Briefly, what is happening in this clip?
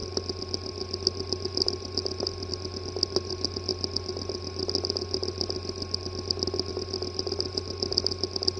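Hard drive with a physically damaged disk assembly running: a steady buzz with a fast fluttering pulse, many fine ticks and a few sharper clicks, the clicking and buzzing of a failing drive.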